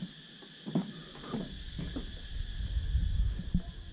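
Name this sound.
footsteps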